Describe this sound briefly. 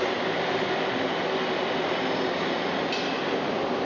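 Steady loud machine noise of an ingot-casting line: the melting furnace and a chain conveyor of ingot molds running. A scattering of sharp metal clinks sounds through it, from the ladle and skimmer striking the molds.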